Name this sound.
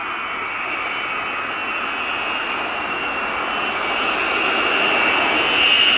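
jet aircraft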